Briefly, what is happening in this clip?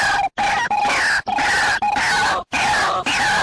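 White-breasted waterhens (ruak-ruak) calling in a loud, harsh series of repeated croaking notes, a lure recording used to draw the birds in. The calls cut off into brief dead silences several times where the recording is spliced.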